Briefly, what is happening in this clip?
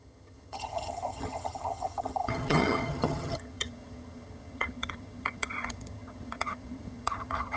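Kitchen clinks and knocks as a stainless steel milk pitcher and ceramic mug are handled, including one sharp clink.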